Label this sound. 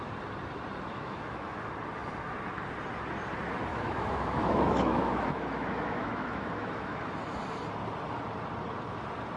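car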